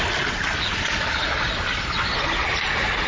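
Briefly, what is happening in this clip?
Water splashing and sloshing in a swimming pool from a swimmer's front crawl strokes, a steady wash of water with frequent short, sharp splashes.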